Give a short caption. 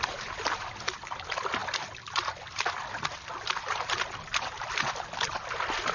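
Water lapping and sloshing against the hull of a small boat on a swell, with many small irregular splashes and knocks.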